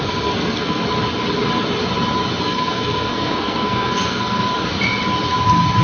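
A ferry's bow ramp being lowered: steady mechanical rumble with a constant high whine running under it, the low rumble growing heavier near the end as the ramp comes down onto the dock.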